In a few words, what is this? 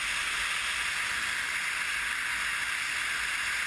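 wind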